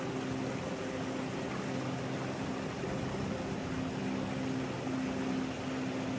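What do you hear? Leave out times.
Shallow mountain stream rushing and splashing over rocks in a steady hiss. Low steady tones come and go underneath.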